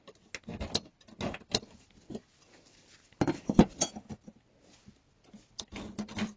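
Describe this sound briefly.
Steel measuring tools being set down and shifted against a rusty steel plate.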